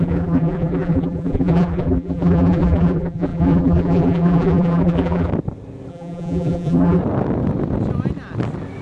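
Wind buffets the microphone aboard a moving tender boat for about six seconds, then cuts off suddenly. After that the boat's engine comes through as a steady drone.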